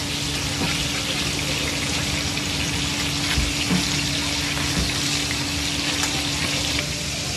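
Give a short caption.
Tteokgalbi patties (minced short-rib patties) sizzling steadily in fat on a large flat-top griddle.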